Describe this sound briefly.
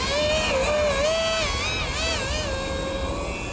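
Small RC plane's electric motor and propeller whining in flight, a steady buzzing tone whose pitch wavers up and down.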